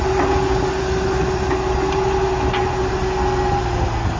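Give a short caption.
Heavy diesel earthmoving machinery, an excavator loading a dump truck, running steadily with a low engine rumble and a droning tone that comes and goes and shifts in pitch as the machine works.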